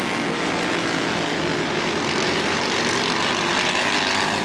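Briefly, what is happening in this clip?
Vintage flat-track racing motorcycle engines running hard around a dirt oval, their pitch rising and falling as the bikes accelerate and back off.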